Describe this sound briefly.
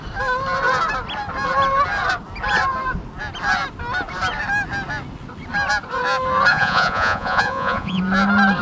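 A large flock of Canada geese honking constantly, many birds calling over one another.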